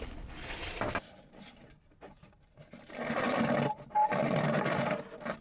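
Flexible aluminium ducting crinkling and scraping as it is handled and pushed into a hole in a cabinet. There is light handling noise at first, then a louder crackly stretch of about two seconds starting about three seconds in.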